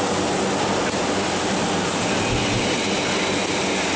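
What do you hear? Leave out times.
Gas-fired grain roaster running: a loud, steady mechanical rush and rumble from the machine.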